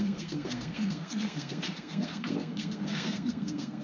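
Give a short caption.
Grooming scissors snipping through a dog's coat: a quick, irregular run of crisp cuts.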